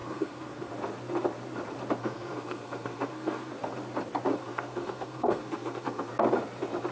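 LG F1222TD direct-drive front-loading washing machine in its main wash: the drum turns the wet laundry, and the water sloshes and splashes in irregular slaps over a steady low hum. The slaps grow stronger in the second half, landing about once a second.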